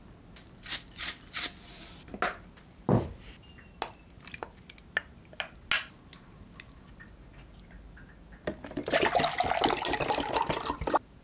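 Food and tableware being handled: scattered light taps and clicks, one sharp thud about three seconds in, and a steady noisy sound lasting about two seconds near nine seconds in.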